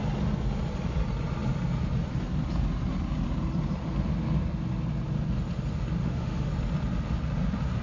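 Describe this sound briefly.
Car engine and road noise heard from inside a moving car: a steady low drone.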